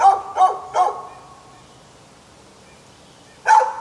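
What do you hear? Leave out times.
A dog barking in short runs of quick barks.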